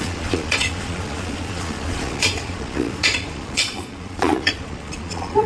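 Metal spoon stirring a thick keema and bitter-gourd mixture in a metal cooking pot, scraping and knocking against the pot at irregular moments, over a steady low hum.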